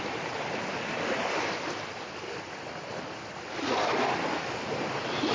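Small waves from a calm sea lapping and washing over a sandy shoreline, swelling louder twice in the second half.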